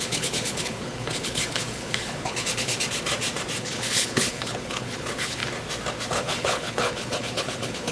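Kneaded eraser rubbing faintly over cold-pressed watercolour paper in quick, repeated short strokes, lifting pencil lines from dry paint.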